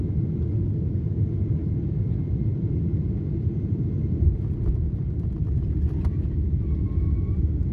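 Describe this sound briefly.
Steady low rumble inside the cabin of a jet airliner on its landing rollout: the engines running in reverse thrust and the wheels on the runway as it slows, with a few brief knocks.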